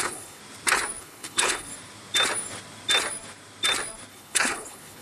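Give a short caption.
Plastic pouch making machine running through its cycle.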